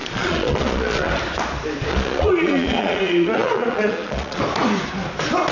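Gloved punches and kicks landing during Muay Thai sparring: several sharp thuds scattered through, over indistinct talking.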